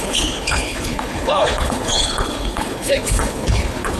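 Table tennis rally: the celluloid ball clicking sharply off the paddles and table at an irregular pace, with short squeaks of the players' shoes on the court floor.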